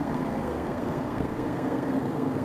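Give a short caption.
Steady din of shipboard machinery and ventilation inside a warship's passageway, with a low steady hum under it and faint voices in the background.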